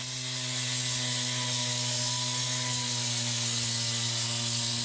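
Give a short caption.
Petrol-engined pressure washer running at a steady speed, with a broad hiss of spray over the engine note, washing the surface slurry off freshly poured exposed-aggregate concrete.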